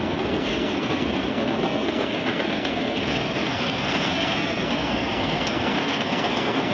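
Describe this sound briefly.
A freight train's cars rolling past on the rails, a steady dense noise of wheels on track with scattered sharp clicks.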